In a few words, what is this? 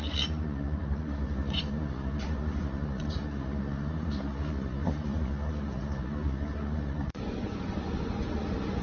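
spoon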